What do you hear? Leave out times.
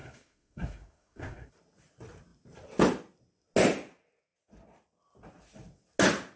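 Latex balloons being popped one after another.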